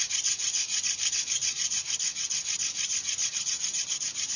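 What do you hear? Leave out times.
Hand-drill friction fire: a blue vervain spindle twisting back and forth in a cedar hearth board, a fast, even rubbing rasp of wood on wood.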